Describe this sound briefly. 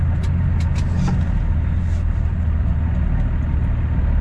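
Semi truck's diesel engine running steadily at low speed, heard from inside the cab as the truck rolls slowly into a truck stop lot.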